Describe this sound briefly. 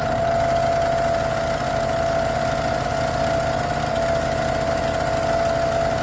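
An engine running steadily at an unchanging pitch.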